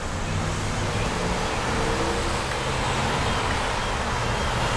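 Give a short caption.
Street traffic: vehicle engines running.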